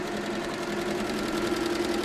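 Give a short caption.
FUWEI BC1503C three-head cap embroidery machine running: its needles stitch in a fast, steady chatter over a motor hum that steps in pitch now and then.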